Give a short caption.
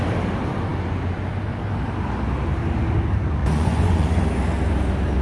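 Road traffic: cars and trucks running past.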